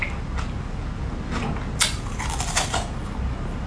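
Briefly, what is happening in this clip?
Close-up biting and crunching of a piece of sweet coloured ice, with chewing in between: a dense run of sharp crackles, a few of them louder.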